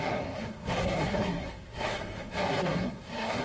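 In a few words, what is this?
hand saw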